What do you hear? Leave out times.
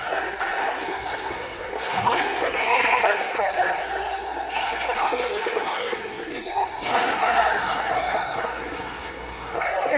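Basketball bouncing on a hardwood gym court, with the voices of players and spectators echoing in the hall.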